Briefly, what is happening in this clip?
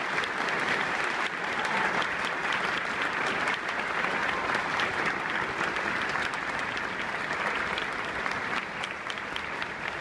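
Audience applause.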